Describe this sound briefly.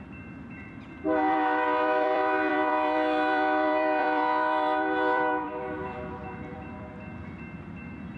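Diesel freight locomotive's multi-chime air horn sounding for a grade crossing.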